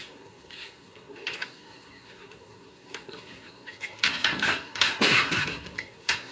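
Thin stainless steel tubes clinking and rattling against each other and the steel frame as they are shifted by hand: a few light clicks, then a quick run of louder metallic knocks about halfway through.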